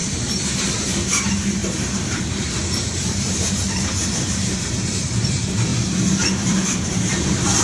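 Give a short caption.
Loaded coal hopper cars rolling past at slow speed: a steady rumble of steel wheels on the rails, with frequent clicks and knocks from the wheels and couplers. Over it runs a high wheel squeal that swells and fades, from a train slowing to a stop.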